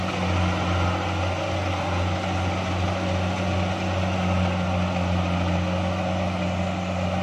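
Kubota DC-70 rice combine harvester running steadily while it cuts and threshes rice: an even, low diesel engine hum under a broad, steady mechanical noise.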